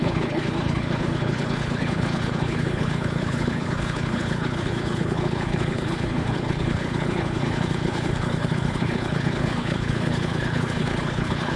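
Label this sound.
motorcycle engine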